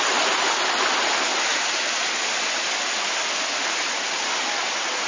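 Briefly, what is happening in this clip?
Mountain brook rushing steadily over rocks, partly buried under snow.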